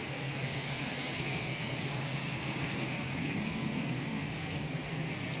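Heavy rain pouring in strong wind, a steady hiss of rain on trees and road.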